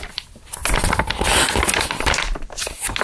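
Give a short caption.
Pages of a crinkly magazine turned quickly one after another, each turn a short burst of paper rustling and crinkling.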